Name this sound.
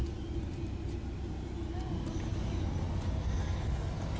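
cargo floor panel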